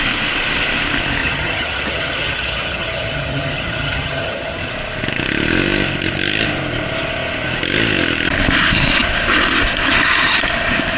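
ATV engine running while its tyres churn through deep muddy water, then revving harder in several surges near the end.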